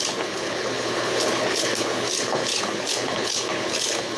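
Fresh celery being cut over a pot, each cut a crisp crunchy snap, about two a second at uneven spacing. Under them is a steady sizzle of chopped vegetables sautéing in butter.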